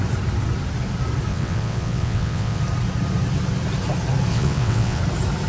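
A steady low rumble under a faint even hiss.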